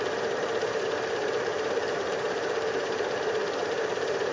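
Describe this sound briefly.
A cine film projector running: a steady mechanical whirr and clatter at an even level, unchanged by the picture cuts.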